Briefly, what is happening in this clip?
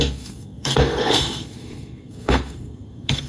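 Metal potato masher working mashed potato in a steel saucepan: soft squelching and scraping strokes with about six sharp clanks of the masher against the pan.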